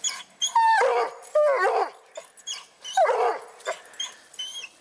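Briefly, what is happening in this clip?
Coonhound baying treed.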